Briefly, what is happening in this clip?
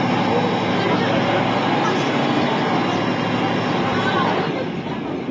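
DAF SB220 bus's diesel engine running hard under load, heard from on board, with a rising whine.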